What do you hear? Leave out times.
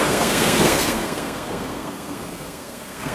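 Sea surf washing on a rocky shore.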